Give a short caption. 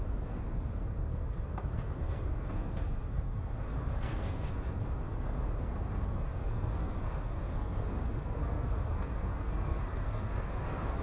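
Steady rumble of a car driving, with road and wind noise heaviest in the low end.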